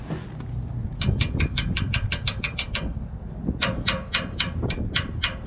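Rapid light metallic tapping on a rooftop air conditioner's low pressure switch, in two runs of quick taps, about ten a second, to try to free a switch that reads open. A steady low hum runs underneath.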